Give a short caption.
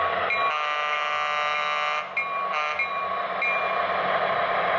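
MTH NW-2 switcher's Proto-Sound 3.0 diesel engine sound, running steadily through the locomotive's onboard speaker.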